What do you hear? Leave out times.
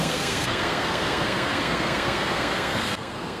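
Rushing water of a rocky jungle stream and waterfall, a steady loud wash of noise.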